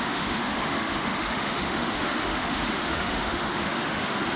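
Fast muddy floodwater rushing in a torrent: a steady, loud rush of water that cuts off suddenly near the end.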